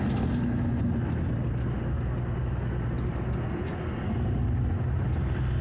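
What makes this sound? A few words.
vehicle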